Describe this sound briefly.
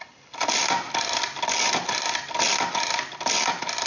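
Multifix E1R mechanical desk calculator, an oscillating-segment machine, clattering through a long division by repeated subtraction. Its operating lever is worked again and again, each stroke a rattle of metal clicks, in six runs with short pauses between them as the carriage is shifted.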